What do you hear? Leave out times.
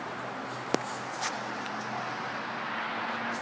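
A few light clicks and knocks from handling a car's doors over a steady background hum.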